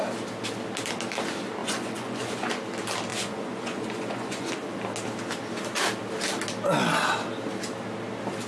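Workshop handling noises: scattered light clicks and taps, one sharp click about six seconds in, then a brief louder rustling scrape a second later, over a steady low hum.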